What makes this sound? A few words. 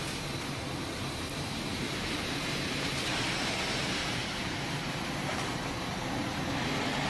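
model train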